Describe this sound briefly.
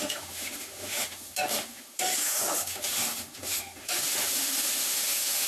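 Steel spatula scraping and stirring peas, tomatoes and turmeric in an aluminium kadai, the strokes coming in irregular bursts.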